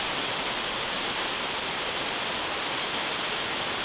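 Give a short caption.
Waterfall: a steady, loud rush of water pouring down over rocks, unchanging throughout.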